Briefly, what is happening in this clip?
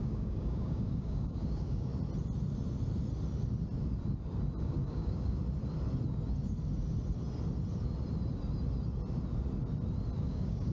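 Steady rush of wind on the microphone over the road and engine noise of a moving vehicle, with a faint wavering high whine.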